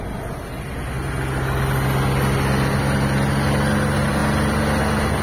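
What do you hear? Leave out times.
Scania K 420 coach's rear-mounted diesel engine running at close range.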